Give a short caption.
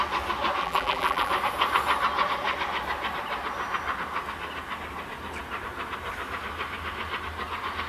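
Three-cylinder Peppercorn A1 steam locomotive 60163 Tornado working away under steam, its rapid, even exhaust beats fading as it draws into the distance.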